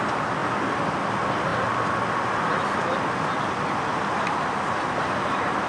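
Steady, even drone of road traffic and vehicle engines, with no sudden sounds standing out.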